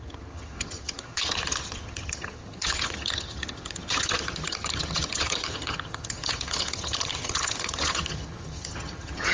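Small plastic zip-lock bag crinkling loudly and irregularly as hands pull it open and work the slime out of it, starting about half a second in and dying down near the end.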